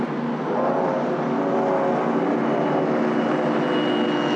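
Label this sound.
motorboat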